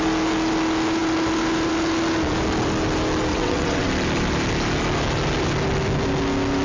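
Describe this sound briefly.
Stock car's V8 engine running flat out at around 150 mph, heard from inside the cockpit.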